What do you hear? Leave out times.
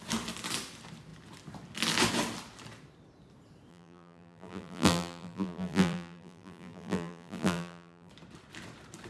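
Packing tape being cut and ripped off a cardboard box.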